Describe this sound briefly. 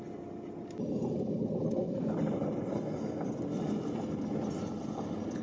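A vehicle engine running steadily with a low hum.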